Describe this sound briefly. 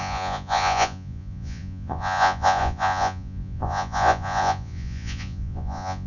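Chalk pencil scratching across a chalkboard in a run of short writing strokes, each broken off by a brief pause as the tip lifts.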